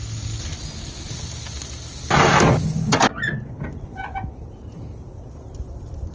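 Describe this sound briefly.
Raw skirt-steak pinwheels sizzling as they are set on a grill grate over hot coals.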